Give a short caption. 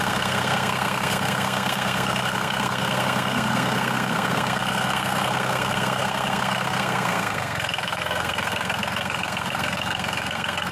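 Tractor engine idling steadily, laid over the toy tractor footage.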